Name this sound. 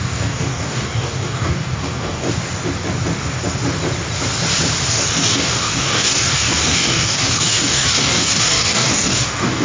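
steam locomotive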